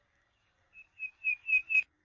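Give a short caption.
A bird chirping.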